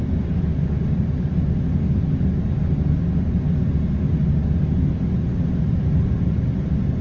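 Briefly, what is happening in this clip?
Air conditioner running with a steady low rumble and hum that does not change.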